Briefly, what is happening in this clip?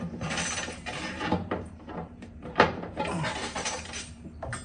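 A long metal dipstick being worked down into a boat's fuel tank and drawn back: two stretches of metal scraping and rattling against the tank fitting, with sharp clicks between them.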